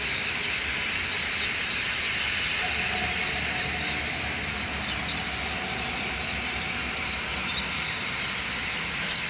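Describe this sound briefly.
Outdoor evening ambience: a steady high hiss scattered with faint chirps, over a low distant rumble.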